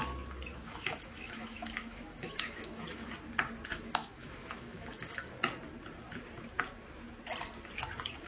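Spoon stirring a wet chermoula marinade in a glass bowl: liquid sloshing and squelching, with irregular light clinks of the spoon against the glass, a dozen or so.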